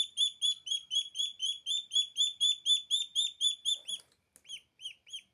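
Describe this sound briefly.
Duckling peeping.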